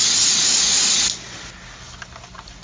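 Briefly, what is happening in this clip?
Airbrush hissing steadily as it sprays thinned olive drab paint.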